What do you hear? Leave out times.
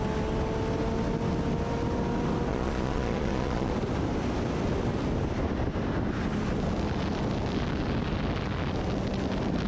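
Kawasaki Ninja ZX-10R inline-four running at highway speed under heavy wind rush over the microphone.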